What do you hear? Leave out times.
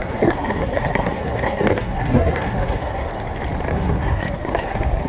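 Bicycle ridden over a rough grass-and-dirt towpath: steady wind rush on the microphone and tyre rumble, with frequent irregular knocks and rattles as the bike jolts over bumps.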